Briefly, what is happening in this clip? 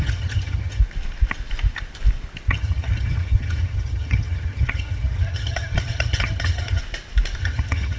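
Paintball game heard from the player's own camera.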